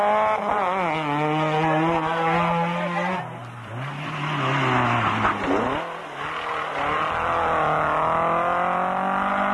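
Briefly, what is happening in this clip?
Rally car engines at full throttle passing on a stage. One car accelerates hard with its revs dropping at each gear change.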